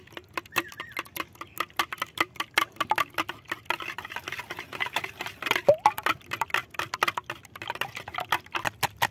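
Wire whisk beating eggs in a glass bowl: a fast, even run of clicks as the tines strike the glass, about four to five a second.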